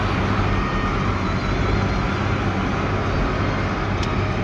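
Fully loaded Isuzu FTR truck's diesel engine running steadily with a low hum, heard from inside the cab along with rough-road noise. There is a brief click about four seconds in.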